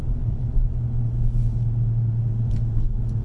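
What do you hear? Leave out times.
Car engine and tyre rumble heard from inside the cabin, its pitch falling as the car slows to a stop.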